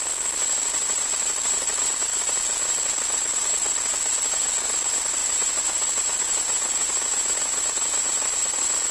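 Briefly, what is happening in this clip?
Steady radio hiss with a constant thin high whine, unchanging throughout: the audio channel of the analog 1.2 GHz FPV video link carrying static rather than motor or propeller sound.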